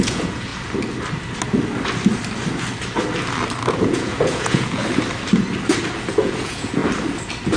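Footsteps on a hard floor: irregular knocks and scuffs as people walk.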